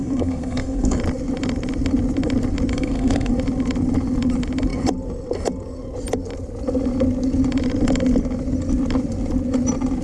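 Full-suspension 29er mountain bike rolling along a dirt trail: a steady hum under many short rattles and knocks as the bike runs over the bumpy ground, with a few sharper knocks about halfway through.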